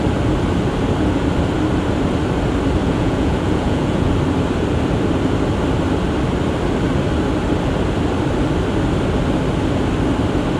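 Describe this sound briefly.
Steady hum and hiss inside a standing R179 subway car, its ventilation and onboard equipment running with an even low drone.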